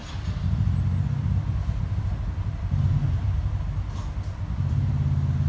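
A low engine rumble that swells about half a second in, dips briefly a couple of times and rises again near the end.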